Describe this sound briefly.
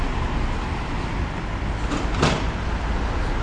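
City street ambience.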